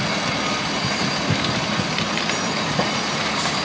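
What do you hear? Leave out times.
Steady drone of idling truck engines, with a few faint clicks.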